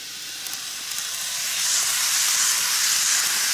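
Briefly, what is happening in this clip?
N gauge model trains running on curved track: a steady high-pitched hiss of wheels and running gear.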